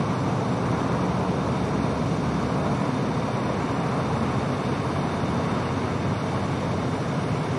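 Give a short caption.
Steady freeway traffic noise: a continuous rumble of passing vehicles.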